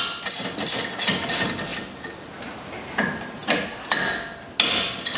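Metal-on-metal clinks and clicks of a ratchet and 14 mm socket working the front brake caliper bolts loose. The clinks come unevenly, several a second, some with a short metallic ring.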